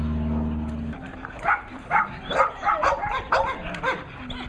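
A dog barking rapidly at a decoy in a bite suit during protection training, about three short barks a second, starting after the first second and a half. Before the barking, a steady low hum sounds for about a second and cuts off.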